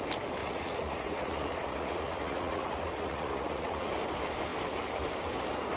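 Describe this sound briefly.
Steady rushing of flowing river water.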